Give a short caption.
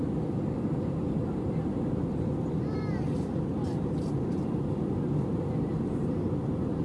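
Steady roar of an Airbus A320 heard from inside the passenger cabin: engine noise and airflow in flight, even and unchanging throughout.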